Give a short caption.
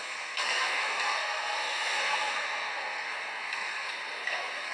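Ice hockey game sound in an arena.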